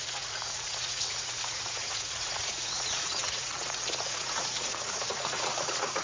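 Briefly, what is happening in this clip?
Outdoor street ambience.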